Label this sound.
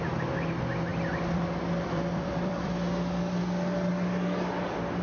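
traffic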